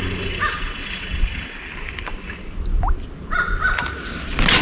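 A crow cawing a few times. About four seconds in, a fishing lure is cast: a sharp click, then a short splash as it lands in the water.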